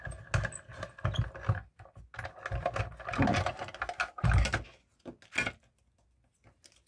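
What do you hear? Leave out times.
Small hand-cranked die-cutting machine being cranked, the plate sandwich with a die and card rolling through its rollers with a rhythmic clicking and a faint whine.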